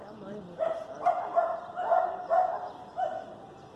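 A dog barking repeatedly, several barks a second, starting about a second in and stopping a little before the end.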